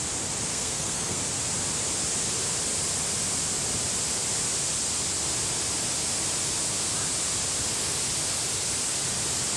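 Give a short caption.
Muddy floodwater pouring down a rock face and churning below in a torrent: a loud, steady rushing noise.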